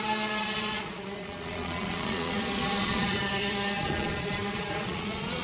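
Youth racing ATV engines running hard as quads lap a dirt flat track, one passing close at the start. The level drops abruptly about a second in, and the engines carry on at a steady pitch after that.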